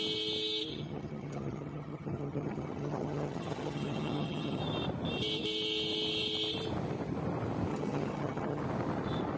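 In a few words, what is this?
vehicle horn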